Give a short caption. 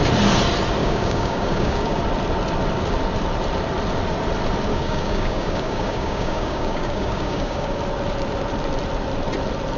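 Car cabin noise while driving on a rain-soaked road.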